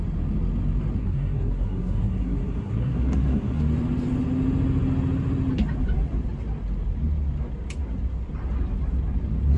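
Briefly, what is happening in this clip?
Hino RG230K coach heard from inside the passenger cabin: a steady low engine rumble mixed with road noise. The engine note rises and falls as the bus speeds up and slows.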